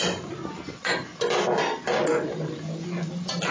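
Kitchen utensils clinking and knocking against a wok of boiling curry: half a dozen separate sharp clinks spread over a few seconds.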